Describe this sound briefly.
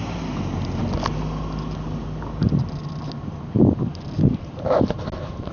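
Outdoor street ambience.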